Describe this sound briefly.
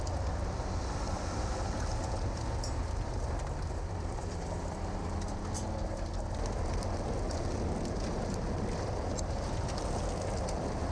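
Ford Bronco driving hard on a gravel road, heard from under the body: loud tyre and road roar with scattered ticks of stones thrown up against the underside and mud flaps.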